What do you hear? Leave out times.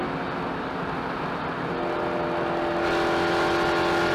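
Spec Corvette's V8 engine under hard throttle, heard from inside the car.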